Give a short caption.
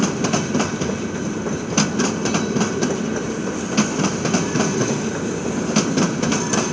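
Freight train cars rolling steadily past, a continuous rumble of steel wheels on rail with frequent clicks and clatter as the wheels cross rail joints.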